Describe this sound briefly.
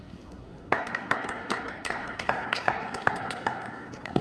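Table tennis ball bounced repeatedly on the table before a serve.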